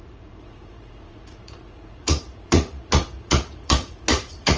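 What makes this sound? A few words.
hair dryer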